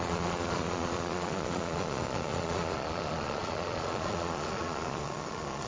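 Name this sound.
sewing machine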